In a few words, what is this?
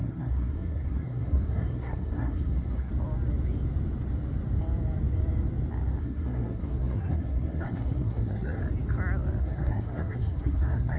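vehicle interior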